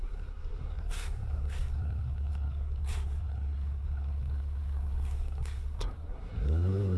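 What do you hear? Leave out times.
Engine of a Yörük 4x4 armoured vehicle, about 11 tonnes, as it works down a steep off-road slope. It runs low and steady with a few brief sharp noises.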